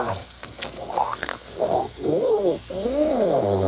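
A baby dinosaur creature voicing a run of warbling calls that swoop up and down in pitch, from about halfway through, with a few short clicks before them.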